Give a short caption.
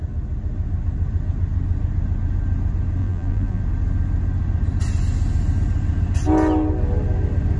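Train engine rumbling steadily while the locomotive horn sounds three blasts.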